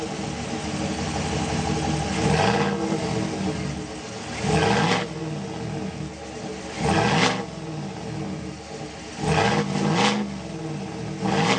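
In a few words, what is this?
truck engine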